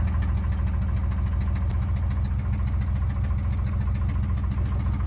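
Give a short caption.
Cessna 170B's six-cylinder Continental piston engine and propeller running at low ground power, heard from inside the cabin.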